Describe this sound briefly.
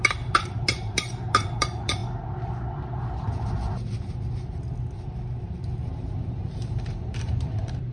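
Food-prep handling noises at a stainless steel mixing bowl as ingredients go in: a few sharp clinks.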